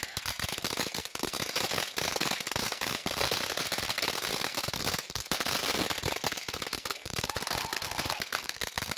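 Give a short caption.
Ground fountain fireworks spraying sparks.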